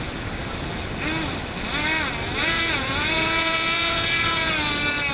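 Radio-controlled model boat's motor whining over the water, coming in about half a second in. Its pitch dips and rises a few times, then holds steady and slowly falls as it gets louder.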